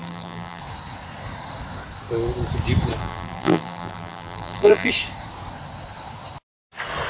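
A single sharp knock about three and a half seconds in, loud over a faint background, with brief low voices before and after it.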